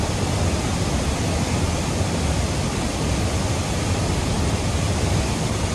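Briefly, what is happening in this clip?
Mountain stream rushing and cascading over rocks in a narrow gorge: a steady, even rush of white water with a deep low rumble.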